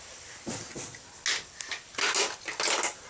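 An empty plastic drink bottle knocked and pushed about on a wooden floor by a toddler: a string of sharp hollow clatters and crinkles, starting about halfway in and bunching together toward the end.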